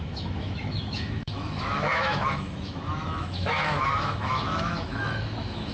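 Two loud bird calls about two seconds apart, with a few fainter calls between and after, over a steady low hum.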